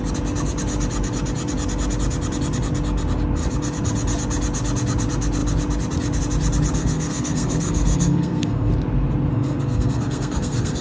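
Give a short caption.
Soft-tip marker scribbling back and forth on paper: a steady rubbing hiss broken by short pauses between strokes.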